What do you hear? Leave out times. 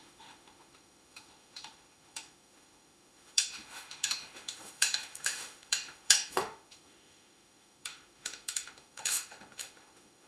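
Metal clinking and clicking of a half-inch wrench on a 5/16 nut and bolt through a garage door opener's metal rail, in short runs of quick clicks with quieter pauses between.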